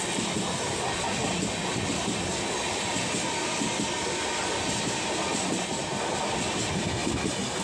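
Two trains crossing at speed, heard through an open coach window: the passing express's coaches rush by in a steady, loud rush of wheel-on-rail and wind noise with some clatter.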